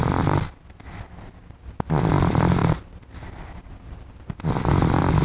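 Snoring: three rough snores, each under a second long, coming about every two and a half seconds.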